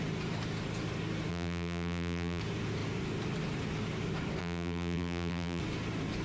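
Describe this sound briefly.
Diesel-hauled passenger train running along the line, heard from on board.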